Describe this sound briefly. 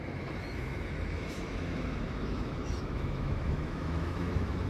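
Diesel engine of a flatbed crane truck running steadily, a low even rumble.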